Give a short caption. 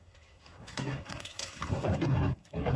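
Plastic wiring-harness connectors and cables being handled and plugged together, giving scattered clicks, knocks and rustles.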